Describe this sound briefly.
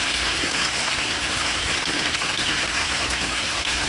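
Light rain falling at night: a steady soft hiss with scattered drips and patters.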